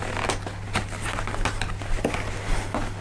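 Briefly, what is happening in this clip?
Cardboard and plastic packaging rustling and crinkling as a boxed microphone is unpacked, with many short knocks and scrapes of boxes and foam inserts against a wooden table, over a steady low hum.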